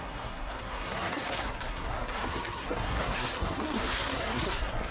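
River water rushing and splashing around a cast net as it lands and is drawn in through the shallows, with wind on the microphone. The splashing grows louder from about a second in.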